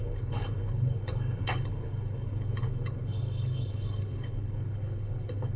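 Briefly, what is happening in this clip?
Raw rui fish steaks being rubbed with turmeric and salt by hand on a ceramic plate: a few light, irregular clicks as fingers and fish tap the plate.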